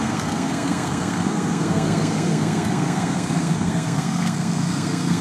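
Steady low background rumble at an even level, with no distinct events.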